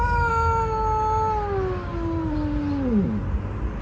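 A cat's long threatening yowl at another cat, one drawn-out call that rises briefly, then slides slowly down in pitch and breaks off after about three seconds: the sound of an angry cat warning off a rival.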